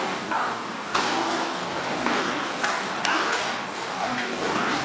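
Gloved punches and kicks landing during kickboxing sparring: several sharp smacks at irregular intervals over steady gym room noise.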